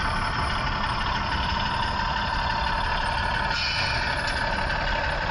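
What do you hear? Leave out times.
Sound-fitted OO gauge model diesel multiple unit playing a diesel engine sound through a small onboard speaker: a steady, thin engine drone with no deep bass.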